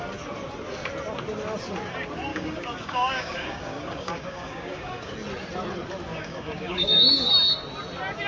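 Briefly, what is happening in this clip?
Indistinct chatter of spectators in the stands at a soccer match.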